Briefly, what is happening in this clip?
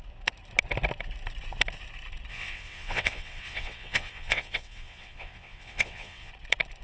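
Mountain bike rolling downhill on a loose gravel road: tyres crunching over the gravel, with frequent sharp rattles and knocks from the bike over bumps and a steady low rumble underneath.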